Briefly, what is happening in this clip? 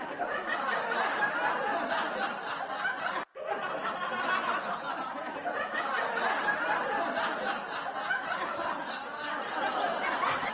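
A crowd laughing: many overlapping laughs in a dense mass.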